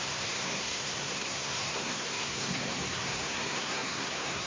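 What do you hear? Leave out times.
Heavy downpour of rain mixed with small hail, falling steadily as an even hiss through the pine woods and onto the gravel.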